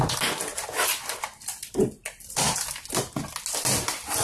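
Fingers scratching, picking and tearing at a tightly taped cardboard shipping box: irregular scrapes and crackles of cardboard and packing tape, with two sharper, louder scrapes, one a little past halfway and one near the end.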